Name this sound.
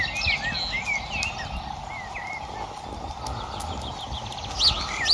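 bird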